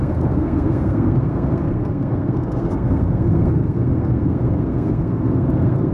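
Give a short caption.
Steady road noise of a car driving at speed on a dual carriageway: even tyre and engine rumble.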